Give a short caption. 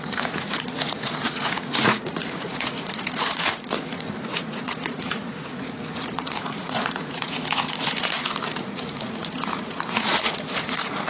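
Plastic poly mailer bag crinkling and tearing as it is ripped open by hand, with the black plastic wrap inside rustling.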